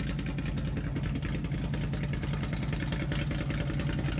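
A car engine idling steadily and loudly with a rapid, even exhaust pulse.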